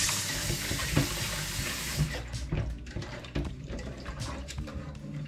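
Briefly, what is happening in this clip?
Kitchen tap running into a sink while fish is rinsed by hand.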